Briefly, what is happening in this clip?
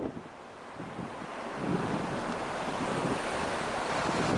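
Muddy floodwater rushing down a swollen ravine and through a road culvert, a steady rush of water, with gusts of wind on the microphone.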